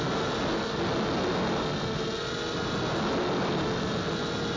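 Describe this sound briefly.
Blade 200QX quadcopter's four brushless motors and propellers whining at a steady, even pitch, heard close up from the camera mounted on the craft.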